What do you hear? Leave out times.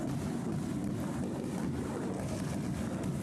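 Fireworks going off in a dense, continuous barrage of rapid bangs and crackles.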